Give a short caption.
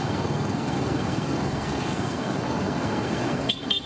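Diesel engine of a Mercedes-Benz intercity coach running steadily as the bus manoeuvres slowly across a bus terminal yard.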